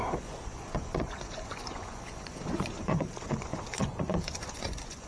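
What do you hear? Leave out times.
Irregular knocks and clicks of an angler moving and handling gear in a fishing kayak while fighting and landing a fish.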